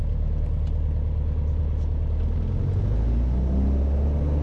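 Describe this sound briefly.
Piper PA-28 light aircraft's piston engine and propeller droning steadily.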